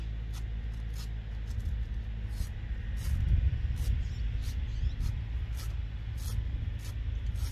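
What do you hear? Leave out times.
Wind buffeting the microphone.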